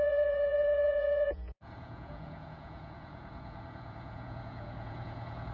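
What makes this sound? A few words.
fire engine siren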